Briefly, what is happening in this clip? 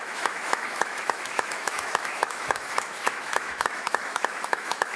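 Audience applauding steadily, many hands clapping densely at once.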